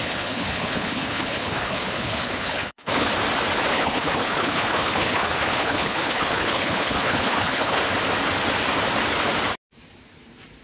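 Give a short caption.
Steady rushing noise spread evenly from low to high pitches.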